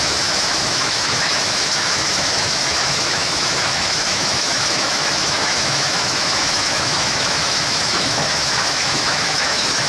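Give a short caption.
Heavy rain mixed with hail pelting the ground, puddles and plants: a steady, dense hiss with scattered faint ticks of individual stones.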